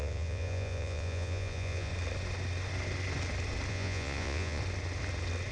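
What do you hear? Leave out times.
Dune buggy engine running hard under throttle, loud and steady close up from the buggy itself.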